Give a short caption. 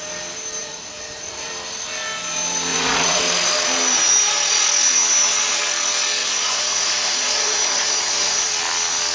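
Blade 400 3D electric RC helicopter in flight: a steady high-pitched whine from its motor and rotor drive, with rotor-blade whooshing that swells and fades as it flies low past and climbs away.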